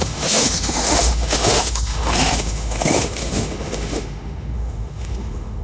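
Footsteps crunching on landscape gravel, about two steps a second, thinning out near the end, over a steady low rumble of wind or handling noise on a phone microphone.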